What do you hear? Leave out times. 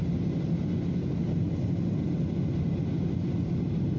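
Steady cabin drone of a Boeing 737 airliner heard from a window seat beside the wing: jet engine and airflow noise with a steady low hum, while the aircraft descends toward landing.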